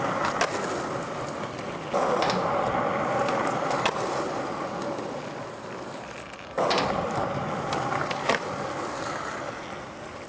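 Skateboard wheels rolling loudly over a skatepark surface, a steady roar that starts up abruptly twice and fades off after each start. A few sharp clacks of the board come through the roll.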